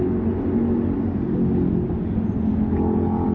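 A motor vehicle engine running close by: a steady low hum that shifts in pitch about two and a half seconds in.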